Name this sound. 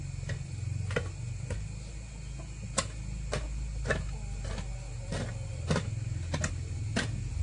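clicks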